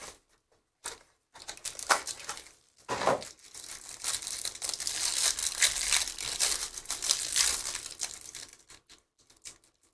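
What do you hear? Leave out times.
Trading-card pack wrapper being torn open and crinkled by hand.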